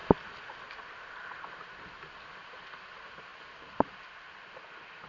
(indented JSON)
{
  "title": "Bracknell Art Centre - Creaking Tree",
  "date": "2009-02-21 00:44:00",
  "latitude": "51.39",
  "longitude": "-0.75",
  "altitude": "79",
  "timezone": "GMT+1"
}